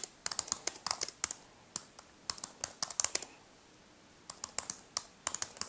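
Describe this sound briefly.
Typing on a computer keyboard: runs of quick key clicks in bursts, with short pauses between them.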